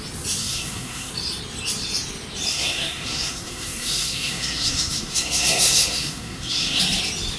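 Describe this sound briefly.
A sheet of paper handled and folded into a cone by gloved hands, rustling and crinkling in short bursts.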